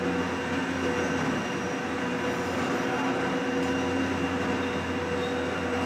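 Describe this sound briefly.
Doppelmayr 6/8-CGD/B detachable chair-and-gondola lift station machinery running as carriers roll through the terminal: a steady drone with a couple of held tones.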